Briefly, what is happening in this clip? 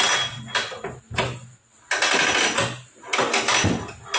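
Homemade hand-cranked pulley scissor lift being wound up under a refrigerator's weight.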